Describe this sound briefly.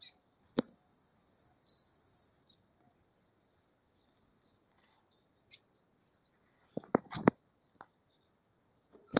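Small birds chirping faintly and intermittently, with a few sharp knocks scattered through.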